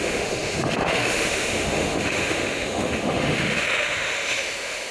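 Skis hissing and scraping over soft spring snow while carving downhill, mixed with wind rushing over a helmet camera's microphone; a louder scrape comes about a second in.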